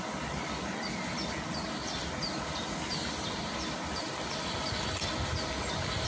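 A bird giving a long run of short, falling chirps, about three a second, over a steady outdoor background. Near the end the low rumble of the approaching electric freight locomotive begins to build.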